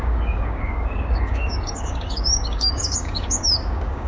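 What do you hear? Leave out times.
European robin singing.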